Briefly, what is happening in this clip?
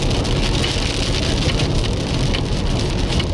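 Rain hitting a vehicle's roof and windscreen, heard from inside the cabin over a steady low road-and-engine rumble.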